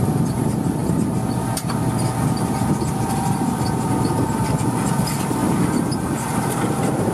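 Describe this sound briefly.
Deutz-Fahr Agrotron 7250 TTV tractor's six-cylinder diesel engine running steadily under load as it pulls a five-furrow mounted plough through the soil, with a steady high whine over the engine noise.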